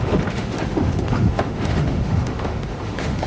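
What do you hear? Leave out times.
Wind buffeting the microphone over choppy water, with small waves lapping and slapping irregularly against the side of a small boat.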